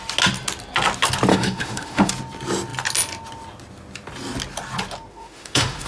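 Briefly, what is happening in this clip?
Small metal clips and screws and the plastic case of a Lesaphon Tahiti record player handled on a workbench during dismantling: irregular clicks, clinks and knocks.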